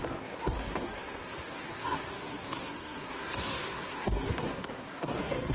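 Fireworks going off: a ground fountain firework hissing steadily as it sprays sparks, broken by sharp bangs from firecrackers and aerial shots roughly once a second.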